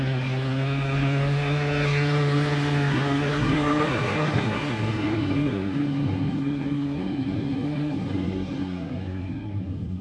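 Small tractor's engine working hard over a rough dirt course. It comes in suddenly just after the start and holds a steady pitch, then its note drops about three-quarters of the way through as it eases off and grows quieter.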